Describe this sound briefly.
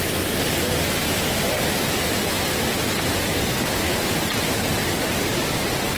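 Steady rush of water from Glen Ellis Falls and its stream, an even hiss with a few faint ticks scattered through it.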